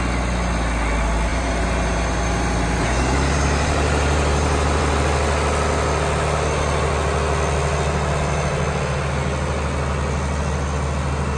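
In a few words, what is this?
tractor engine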